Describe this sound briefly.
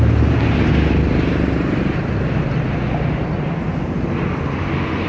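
Street traffic: vehicles driving past, with a steady background of engine and tyre noise.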